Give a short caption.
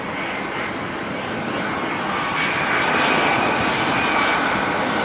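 Boeing 757 on final approach with landing gear down, its two jet engines whining and rushing as it flies low past. The sound grows louder, and its whine slowly falls in pitch as it passes.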